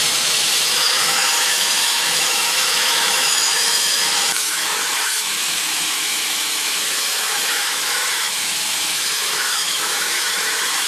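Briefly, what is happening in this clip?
Belt grinder's abrasive belt grinding the bevel of a steel knife blade, a steady hiss.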